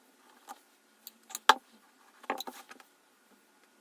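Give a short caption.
A clothes iron handled over a folded fabric hem on a table, heard only as a few faint, short knocks and clicks scattered through otherwise near silence.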